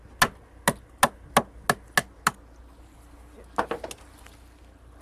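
A wooden stick striking hard seven times in quick succession, about three blows a second, stopping halfway through; a few fainter knocks follow about three and a half seconds in.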